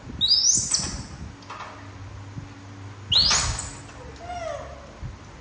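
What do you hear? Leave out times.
Baby macaques calling.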